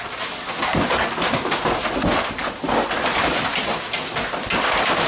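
A dog going after balloons: irregular scuffling and rubbing noises, with dull thumps about a second and one and a half seconds in.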